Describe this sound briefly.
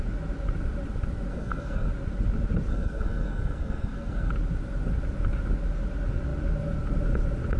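4x4 driving slowly over a bumpy dirt trail, heard from inside the cab: a steady low engine and road noise with a faint hum, and scattered knocks and rattles as the body and suspension jolt over bumps.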